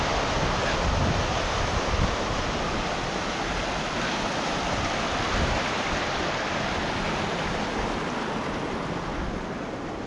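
Wind buffeting the camera microphone: a steady rushing noise with gusty low rumbles, easing a little near the end.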